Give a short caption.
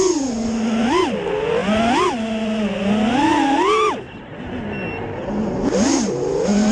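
FPV quadcopter's brushless motors and propellers whining, recorded on its own onboard camera. The pitch surges up and down constantly with the throttle.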